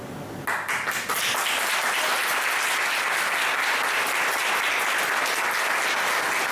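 Audience applauding: the clapping breaks out about half a second in, swells within half a second to full, dense applause and holds steady.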